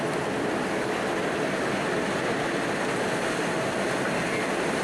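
Steady rushing noise of wind and sea water with a faint hum, heard from high on a moving cruise ship.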